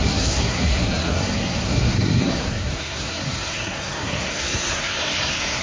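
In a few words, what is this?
jet engine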